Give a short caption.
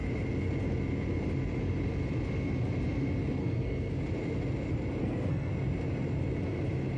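Cabin sound of a Boeing 717's two rear-mounted Rolls-Royce BR715 turbofans at takeoff power: a loud, steady hum with a held whine through the takeoff roll, liftoff and initial climb.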